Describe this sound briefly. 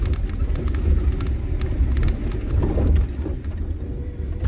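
Low road rumble of a car driving over a broken, potholed road, heard from inside.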